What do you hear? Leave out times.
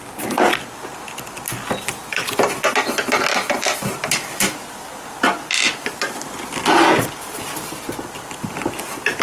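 Screwdriver turning screws out of the sheet-metal case of a hot-air rework station: irregular metallic clicks and scrapes in short runs, with brief pauses between them.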